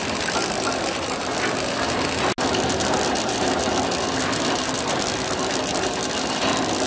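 Steam engine running steadily: a continuous clatter of its moving rods, crosshead and valve gear, with a hiss of steam. The sound drops out for an instant about two and a half seconds in.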